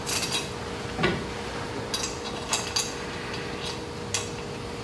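Light, irregular metal clicks, about seven of them, as a washer and nylock nut are fitted by hand onto a threaded pin on a jet intake shoe.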